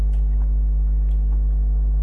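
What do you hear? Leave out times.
Loud, steady electrical mains hum with a row of overtones, over scattered faint clicks and smacks of fingers mixing rice and stir-fried mustard greens with shrimp on a plate and of eating.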